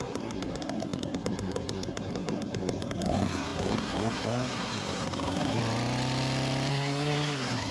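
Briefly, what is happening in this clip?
Echo HC-152 hedge trimmer's small two-stroke engine.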